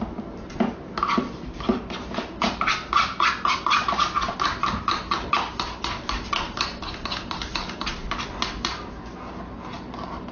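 A Rottweiler panting quickly and evenly, about four breaths a second, with a thin whine running through the middle of it.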